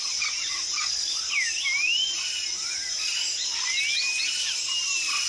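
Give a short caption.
Jungle ambience: a steady high-pitched insect drone with many short, rising and falling bird chirps scattered over it.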